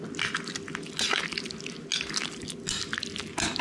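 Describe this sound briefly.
A person chewing and smacking while eating a bowl of rice porridge, close to the microphone.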